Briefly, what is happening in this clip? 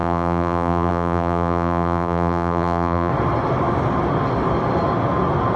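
Odakyu 2000 series electric train heard from inside the carriage, pulling away from a station.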